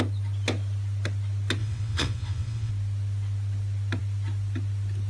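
Light, sharp ticks, five about half a second apart, then a few fainter ones later, over a steady low hum.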